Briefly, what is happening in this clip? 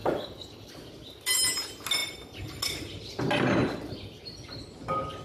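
Scattered metallic clinks and knocks of hand tools working the valve gear of a V8 diesel engine during a valve clearance adjustment.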